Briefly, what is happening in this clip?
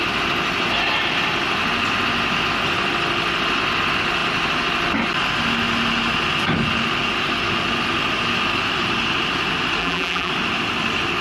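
Backhoe loader's diesel engine running steadily while the rear backhoe arm is worked, with a few short knocks from the machine along the way.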